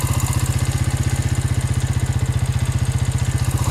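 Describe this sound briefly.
A small engine idling steadily close by, with an even, fast putter.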